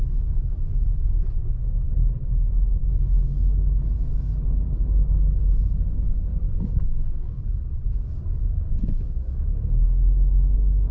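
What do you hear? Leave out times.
Inside the cabin of a 2019 Audi Q3 with a 2.0-litre four-cylinder diesel, engine and road rumble while driving slowly. The engine note rises and falls as the car pulls away and eases off, with a few brief knocks.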